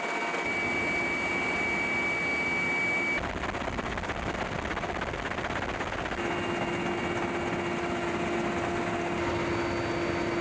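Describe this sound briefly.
Military helicopter engine and rotor noise.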